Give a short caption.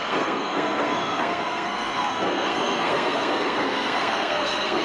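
Subway train running along a curved track, its steel wheels squealing against the rails, with clacking from the wheels over the rail joints.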